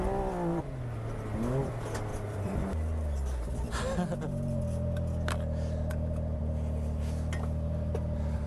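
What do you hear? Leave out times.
Off-road vehicle engine revving, its pitch rising and falling several times.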